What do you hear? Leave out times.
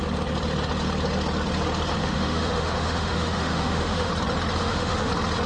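Airboat engine and propeller running hard.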